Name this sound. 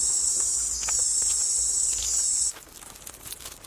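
insect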